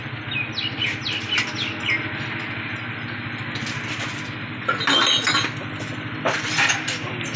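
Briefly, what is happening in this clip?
Broken glass shards, drink cans and bottles clinking and clattering as they are gathered up off the ground, from the smashed glass doors of drink coolers. The clinks come singly and in small clusters over a steady low hum.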